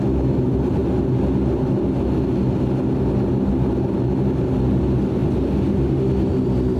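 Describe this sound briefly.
Turboprop engines and propellers of a DHC-8 Q400 heard from inside the cabin beside the propeller.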